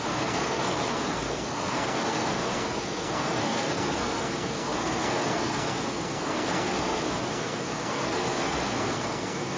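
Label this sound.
rowing machine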